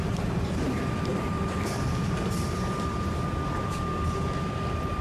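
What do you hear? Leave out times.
Double-deck RER commuter train standing at the platform.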